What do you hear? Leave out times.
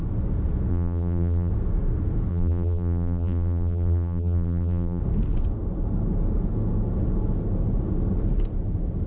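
Steady road noise inside the cabin of a Nissan X-Trail Hybrid at expressway speed: a low rumble of tyres and wind.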